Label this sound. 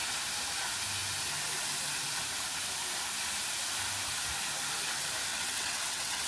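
water slide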